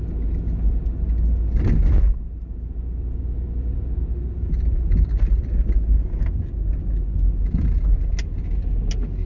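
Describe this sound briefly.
Car driving on a wet road, heard from inside the cabin: a steady low rumble of engine and tyres.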